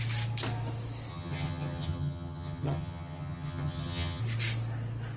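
LCD glass panel being lifted by hand off a TV's backlight assembly: a few short rustles and taps, with one sharp click about halfway through, over a steady low hum.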